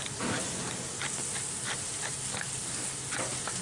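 Wooden pepper mill being twisted and grinding pepper over raw pork, in a series of short irregular clicks, over a steady background sizzle of frying.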